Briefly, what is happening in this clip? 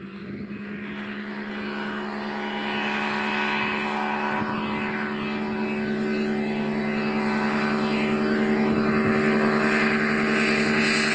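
Unmanned ultralight aircraft's engine and propeller running at full power on its takeoff run, growing louder as it comes on.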